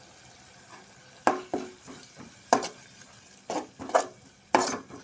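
A metal spoon stirring thick masala in an aluminium pot, scraping and knocking against the pot in about six sharp strokes, starting about a second in.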